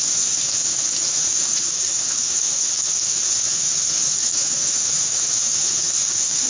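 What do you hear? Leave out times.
Starch-coated chicken pieces deep-frying in hot oil: a steady high sizzle with scattered small crackles and pops.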